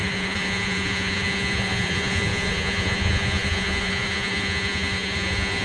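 Ribbon blender running empty, its electric motor and reduction gearbox giving a steady hum with a higher whine as the ribbon agitator turns in the bare stainless-steel trough.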